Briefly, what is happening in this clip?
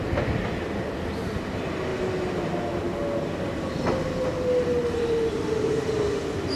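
Nankai 'Tenku' sightseeing train arriving slowly at a station: a low rumble under an electric motor whine that falls steadily in pitch as the train slows.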